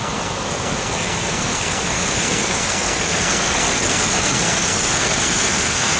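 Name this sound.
weir water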